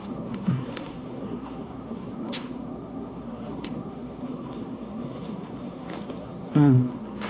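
Close-up eating sounds of a person biting into and chewing a Subway sandwich: quiet chewing with a few short mouth clicks, and a short hummed "mm" about seven seconds in, the loudest sound.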